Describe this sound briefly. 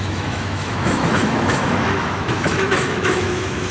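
CSX work train of flatcars carrying track-maintenance machines rolling past, its wheels clattering on the rails.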